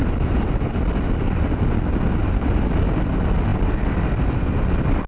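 Motorcycle riding at speed on a highway: steady engine and road rumble with wind blowing across the mounted camera's microphone. It cuts off abruptly about four and a half seconds in.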